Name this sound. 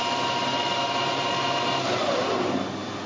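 metal lathe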